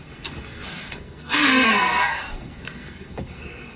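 A woman's short breathy sigh, falling in pitch, about one and a half seconds in, with a few faint clicks around it.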